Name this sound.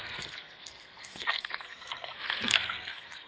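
rowing oars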